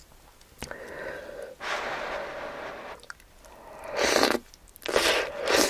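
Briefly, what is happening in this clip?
Close-miked mouth sounds of eating saucy instant noodles.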